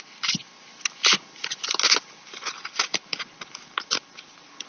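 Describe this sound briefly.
Paper crinkling and crackling as a small sheet of yellow paper is folded and creased by hand.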